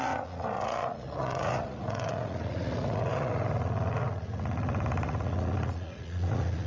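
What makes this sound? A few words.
truck engine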